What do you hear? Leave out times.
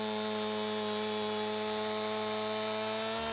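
Stihl MS291 two-stroke chainsaw held at full throttle, cutting through a small oak log. Its pitch stays steady while it cuts.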